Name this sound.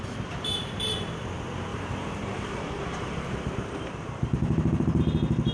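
motorcycle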